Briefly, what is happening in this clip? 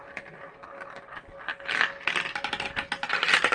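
Marbles rolling and clattering through a plastic marble run, with many sharp clicks and ticks as they strike the tubes and pieces.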